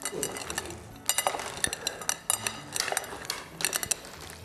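Ceramic dinner plate clinking repeatedly and irregularly, short ringing clinks as hands dig into the food heaped on it.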